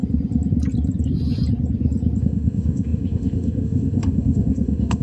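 Wind buffeting the microphone: a steady, fluttering low rumble, with faint short high ticks scattered over it.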